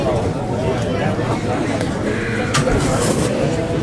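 Indistinct chatter of a crowd of spectators in a hall, many voices overlapping, with a single sharp knock a little before three seconds in.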